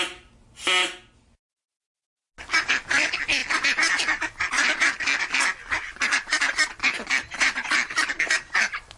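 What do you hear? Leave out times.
Mallard ducks quacking in a dense, continuous chorus.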